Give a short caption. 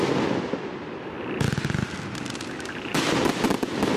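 Geisha 'Event Thunder and Roses' 120-shot fireworks compound cake firing: a rapid, uneven string of launches and bursting aerial shots, some in quick clusters, over a continuous noisy wash.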